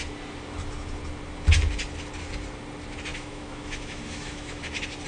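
A squirrel-hair watercolour brush faintly brushing across cold-pressed watercolour paper in a few soft strokes while softening wet edges, with a small knock about one and a half seconds in, over a low steady hum.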